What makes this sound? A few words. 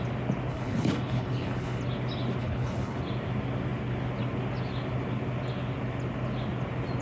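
basketball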